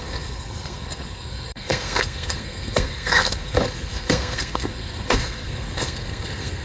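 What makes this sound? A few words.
chopping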